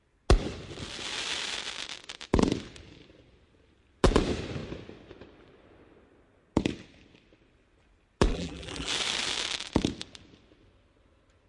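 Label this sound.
fireworks cake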